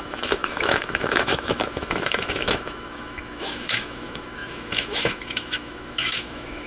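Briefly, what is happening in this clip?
A plastic anti-static parts bag crinkling and crackling as it is handled and opened.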